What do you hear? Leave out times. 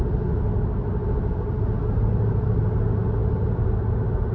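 Steady engine and road noise heard inside a car's cabin at a highway cruise, about 60 mph at about 2,000 rpm, with a low drone that holds even throughout and no gear changes.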